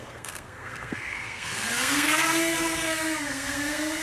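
DJI Mini 2 quadcopter's motors spinning up for takeoff: a whine that rises in pitch from about one and a half seconds in, then holds nearly steady with a slight dip in pitch near the end.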